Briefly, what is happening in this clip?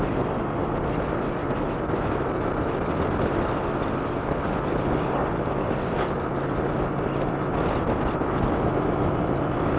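Triumph America's 865cc parallel-twin engine pulling away hard from a stop, its pitch rising through first gear.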